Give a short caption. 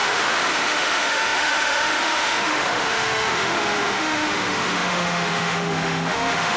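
Stock car racing engine heard from inside the cockpit, running hard at full racing speed, its pitch climbing and dropping again and again with gear changes and corners.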